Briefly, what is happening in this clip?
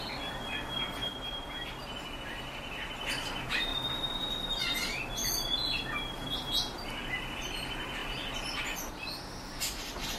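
Birds calling.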